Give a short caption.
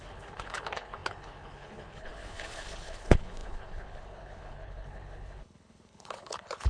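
A car tyre rolls over and crushes disposable plastic lighters.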